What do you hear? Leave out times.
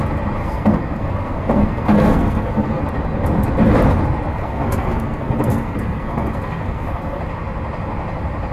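JR Hokkaido 721 series 4000-subseries electric train (Toshiba GTO inverter motor car) running at speed, heard from inside the car: a steady rumble.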